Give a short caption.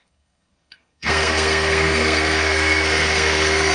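Mini benchtop wood lathe motor running steadily while a chisel cuts the spinning wooden blank.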